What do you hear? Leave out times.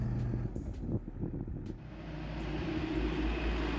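L&T-Case backhoe loader's diesel engine running as the machine drives off.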